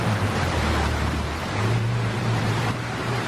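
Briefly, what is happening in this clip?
Ferrari F12 Berlinetta's V12 running at low revs as the car rolls slowly. The engine note rises and falls a few times with light throttle, over a steady rushing noise.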